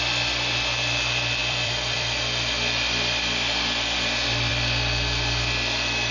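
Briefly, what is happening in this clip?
Dual action polisher running steadily at low speed with a constant whine and low hum, its foam pad held still against the car's paint to prime the pad with polish.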